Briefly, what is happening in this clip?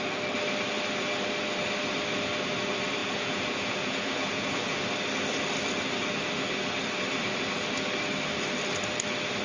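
Wood fire crackling in a metal fire pit, with scattered sharp pops.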